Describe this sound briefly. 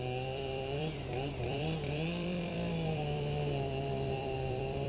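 Two-stroke chainsaw cutting into a eucalyptus trunk, its engine note sagging under load and picking up again over and over as the chain bites.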